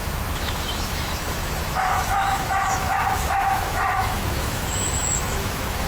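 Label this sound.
dog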